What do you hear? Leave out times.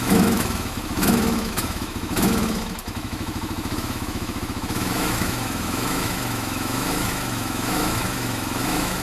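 Honda TRX300EX quad's air-cooled single-cylinder four-stroke engine idling, revved in many short throttle blips that each rise and fall back to idle. The owner says the carburettor clean-out has not cured its bogging under hard acceleration.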